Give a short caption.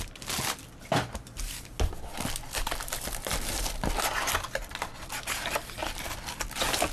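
Cellophane shrink-wrap crinkling and tearing as it is stripped from a cardboard trading-card box, with the paperboard box flap being pulled open, in a steady run of sharp crackles and rustles.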